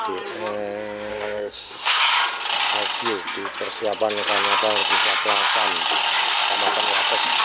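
Manual chain hoist being hauled to lift a heavy load: a loud, continuous metallic rattle and clicking of the chain running through the hoist, starting about one and a half seconds in.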